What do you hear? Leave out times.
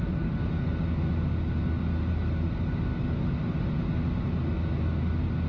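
Cabin noise inside a Boeing 737-800 climbing out after takeoff: the CFM56-7B turbofan engines' steady drone, with a deep rumble, several thin steady whining tones and airflow hiss, unchanging throughout.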